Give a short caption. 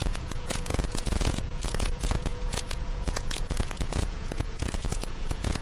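Heavy rain pelting a moving vehicle's windshield and roof at highway speed, heard from inside the vehicle as a dense, irregular crackle of drop impacts over a faint steady hum.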